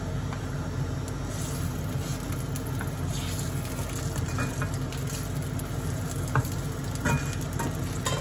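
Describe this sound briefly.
Hamburger steak patties sizzling and crackling in oil in a nonstick frying pan, with scattered clicks as a spatula turns them, over a steady low hum.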